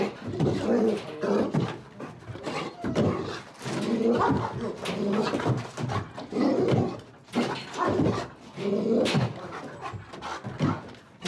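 Young East European Shepherd dogs barking repeatedly, with sharp knocks and rattles as they jump against the wire mesh of their kennel.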